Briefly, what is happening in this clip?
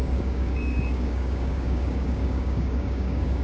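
A drilling rig's engine and hydraulics run steadily with a low drone, heard from inside the operator's cab.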